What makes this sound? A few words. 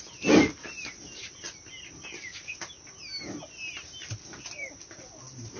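chicken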